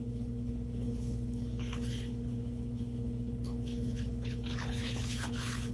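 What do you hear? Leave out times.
Pages of a paperback book being turned by hand: two bouts of soft paper rustling.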